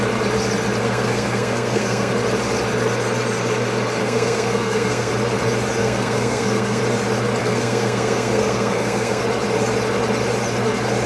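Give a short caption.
Sunnen LBA-666 cylinder hone running steadily, its motor humming while the stones grind inside a two-stroke motorcycle cylinder bore as the cylinder is stroked back and forth along the mandrel.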